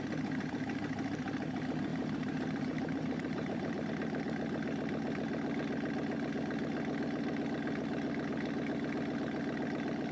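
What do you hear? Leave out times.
Cold start of a 2000 Chevy Silverado's 5.3-litre V8 with true dual exhaust, straight pipes and no mufflers.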